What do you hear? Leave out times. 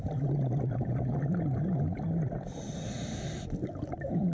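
Scuba regulator breathing underwater.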